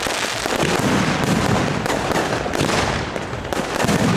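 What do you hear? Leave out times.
Aerial fireworks shells launching and bursting in a rapid barrage, the bangs following one another with no real break.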